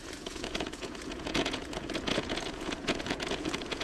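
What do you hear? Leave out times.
Mountain bike descending a dirt trail: steady rolling noise from the tyres and air over the camera microphone, with constant small rattles and knocks from the bike over the rough ground.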